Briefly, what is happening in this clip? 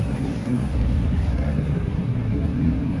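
A steady low hum and rumble with a faint even hiss. No clinks from the whisk stand out.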